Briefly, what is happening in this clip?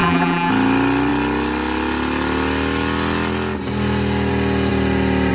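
Harley-Davidson Road King's Screamin' Eagle 131 V-twin engine pulling on a chassis dyno.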